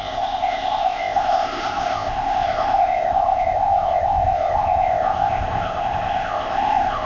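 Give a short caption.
Emergency vehicle siren on a fast yelp.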